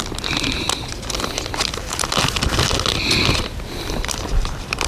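Crinkling plastic of a soft-plastic fishing worm package being handled as a worm is taken out, with irregular crackles and clicks, the sharpest a little past two seconds in.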